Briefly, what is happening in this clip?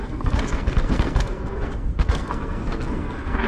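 Santa Cruz Megatower full-suspension mountain bike descending a trail: tyres rolling over dirt and rocks with irregular clatters and knocks from the bike, under a steady rushing rumble of wind on the microphone.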